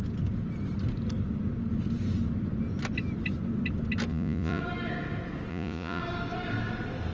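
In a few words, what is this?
van engine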